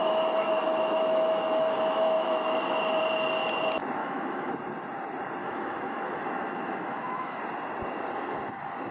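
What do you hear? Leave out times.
Embraer 175 regional jet's turbofan engines running at taxi power, a steady roar with a high whine.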